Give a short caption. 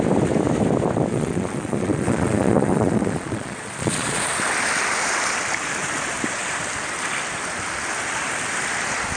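Sea surf washing over a rocky shore: a steady rushing hiss that swells louder a few times, with wind on the microphone.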